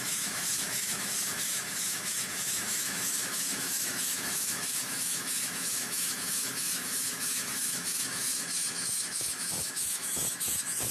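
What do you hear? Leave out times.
Homemade single-cylinder engine, converted from an old well water pump and fed by a shop air hose, running steadily. It gives an even, rapid chuff of exhaust hiss with every stroke.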